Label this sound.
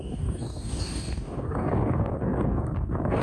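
wind noise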